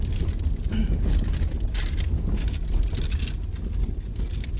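Maruti Suzuki Alto K10 driving up a rough, stony dirt track, heard inside the cabin: a steady low rumble with frequent short knocks and crunches as the tyres roll over loose stones and the car jolts.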